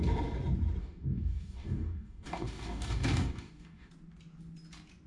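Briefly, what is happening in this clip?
A woven rattan backpack basket being handled: its rattan strands and frame creak, rub and click as it is flexed and turned.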